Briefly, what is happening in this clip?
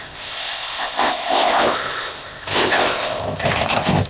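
Slime pressed through a wire mesh strainer, with scattered small sharp pops.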